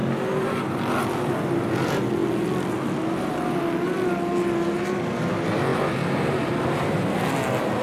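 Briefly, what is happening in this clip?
A pack of superstock race cars' V8 engines running hard around a dirt speedway oval, several engines overlapping with their pitch rising and falling through the corners.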